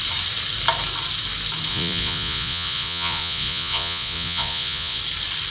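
Marinated mutton pieces sizzling on a hot grill pan, a steady hiss, with a few light clicks as the pieces are turned over with tongs and a spatula.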